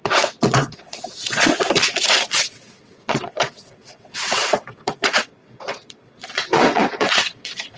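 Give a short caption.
A trading-card box being opened by hand: tearing and crinkling of the wrapper and cardboard.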